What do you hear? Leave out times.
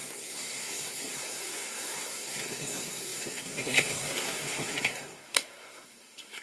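Model train running on sectional track: a small locomotive motor with the wheels of the tank wagons rattling over the rails.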